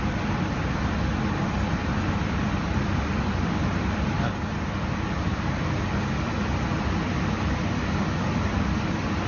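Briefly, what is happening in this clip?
Steady in-flight cockpit noise of a jet aircraft at cruise altitude: an even rushing of airflow and engine sound, heaviest in the low end.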